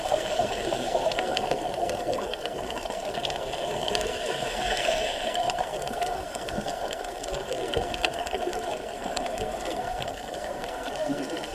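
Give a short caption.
Underwater ambience heard through a GoPro's waterproof housing: a steady, muffled hum with constant fine crackling.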